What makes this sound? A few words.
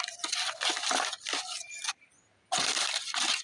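plastic bag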